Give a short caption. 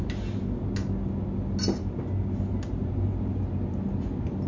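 Metal fork and spoon clinking and tapping against a ceramic bowl in scattered sharp knocks.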